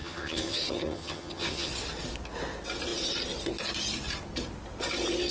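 A cleaning rod with a tight patch being worked up and down the bore of a black-powder shotgun barrel, pumping water through it to flush out the breech: repeated rubbing and scraping strokes with light clicks.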